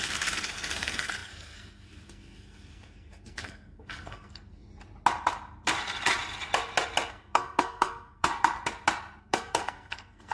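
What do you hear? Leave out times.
Plastic toy vehicles being handled.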